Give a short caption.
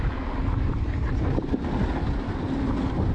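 Full-suspension mountain bike being ridden along a trail, with wind rushing over the camera microphone.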